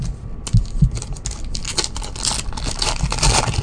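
Foil wrapper of a Panini Legacy football card pack crinkling and tearing as it is pulled open by hand, the crackle heaviest in the second half.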